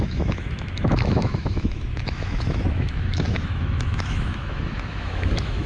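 Wind rushing over the microphone of a motorcycle on the move in the rain, with the engine and tyres on the wet road running underneath. Scattered sharp ticks of raindrops hitting the microphone.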